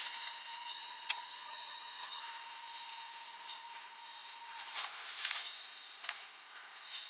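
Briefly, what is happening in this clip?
Steady, high-pitched insect chorus of crickets or similar forest insects shrilling without a break.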